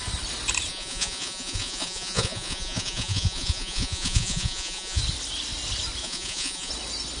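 Outdoor ambience: a steady low rumble with faint bird chirps and a few soft clicks.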